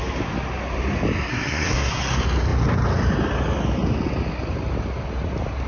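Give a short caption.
Traffic noise with wind on the microphone.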